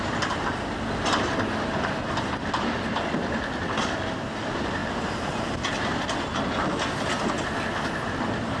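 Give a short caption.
Sawmill log yard machinery.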